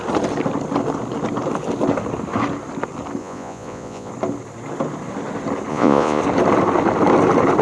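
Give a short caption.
Electric enduro bike ridden over grass and gravel: tyres crunching and the bike rattling with many irregular knocks over a faint steady hum.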